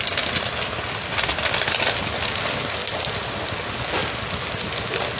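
Duck meat with ginger-garlic paste and spices sizzling and crackling in hot oil in an iron kadhai, with a louder spell of crackling about one to one and a half seconds in.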